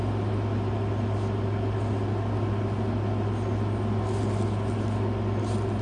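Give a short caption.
A steady low machine hum with a band of hiss under it, unchanging throughout, with a few faint light clicks on top.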